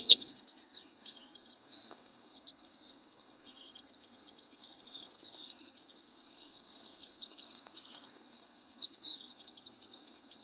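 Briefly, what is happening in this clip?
European goldfinches twittering faintly, a scatter of thin high chirps over a low steady background.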